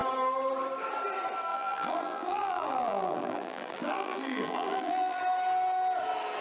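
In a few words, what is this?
announcer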